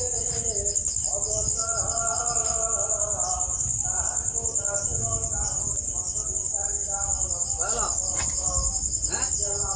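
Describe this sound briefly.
Crickets trilling steadily on one high note, with people's voices in the background.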